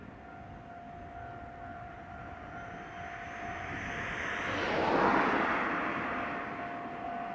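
Level-crossing warning bell ringing steadily while a road vehicle passes close by, its noise swelling to a peak about four and a half seconds in and then fading.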